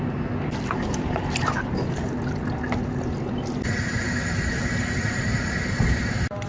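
Instant noodles being mixed in a steel pot: wet stirring with a few light clicks of wooden chopsticks against the pot, then a steady sizzle as the sauced noodles stir-fry for a few seconds from about halfway through.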